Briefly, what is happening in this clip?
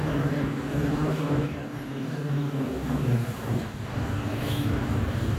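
City street traffic, with a heavy vehicle's engine running as a steady low drone that shifts in pitch a few times.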